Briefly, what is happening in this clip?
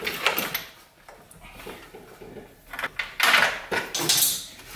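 LS V8 intake manifold and throttle body being worked loose and shifted by hand: a series of separate clunks, scrapes and rattles.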